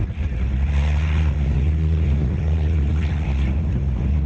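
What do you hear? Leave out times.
Gusty wind on the microphone.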